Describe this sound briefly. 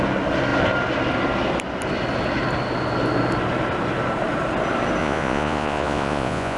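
Helicopters flying past.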